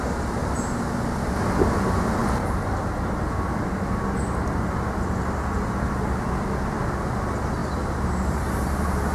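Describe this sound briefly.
Steady low outdoor rumble with a faint hum, unchanging throughout.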